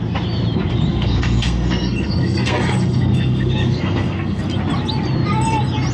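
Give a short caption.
Parrots chirping and calling, with many short, sharp calls and twitters scattered throughout, over a steady low hum.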